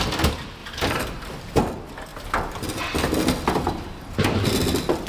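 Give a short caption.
Irregular knocks, clanks and rattles of hands-on work on an old truck, about a dozen separate hits of tools and metal parts being handled.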